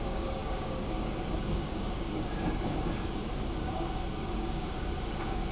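Stockholm metro train running, heard from inside the carriage: a steady rumble with a faint whine over it.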